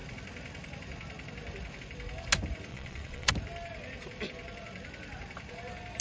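A heavy cleaver chopping through a large fish into a wooden log chopping block: four sharp chops, the first about two seconds in, roughly a second apart with a longer gap before the last, over a steady low background rumble.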